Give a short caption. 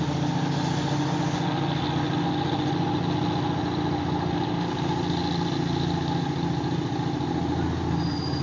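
Darjeeling Himalayan Railway narrow-gauge diesel locomotive sounding its horn: two longer blasts.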